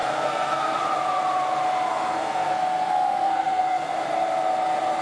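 1959 Voest engine lathe running in high gear, its variable-speed belt drive whirring with a steady whine that slides down in pitch as the drive is shifted to its slow speed setting.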